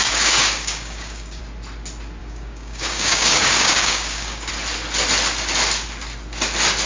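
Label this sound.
packing paper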